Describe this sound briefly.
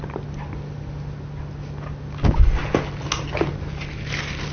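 A paper tray of fried chicken bites set down on a cardboard pizza box.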